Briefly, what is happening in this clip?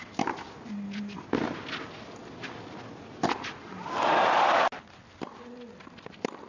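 Professional clay-court tennis rally heard at court level.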